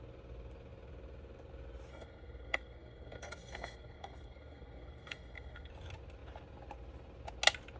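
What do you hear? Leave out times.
Scattered light clicks, taps and scrapes of a metal pry tool against the router's plastic housing and circuit board as the casing is handled and worked open.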